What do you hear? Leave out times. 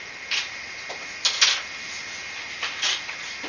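Scattered light clicks and scrapes.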